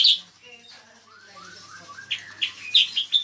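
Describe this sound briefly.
Bayeman (cicak kurincang) songbird singing.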